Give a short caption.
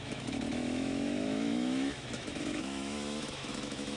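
Enduro dirt bike engine being ridden hard up a rocky trail.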